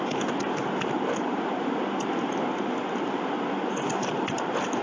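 Scattered keystrokes on a computer keyboard: a few separate clicks, one slightly louder near the end, over a steady hiss.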